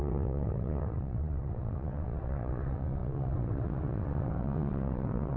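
Loud, steady fixed-wing aircraft engine noise, a dense rumbling roar with most of its weight in the low and middle range.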